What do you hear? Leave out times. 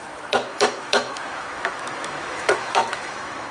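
Steel-headed Japanese hammer (genno) striking the handle of a Japanese chisel (nomi) chopping into a Hinoki (Japanese cypress) beam: sharp knocks in quick groups of two to four.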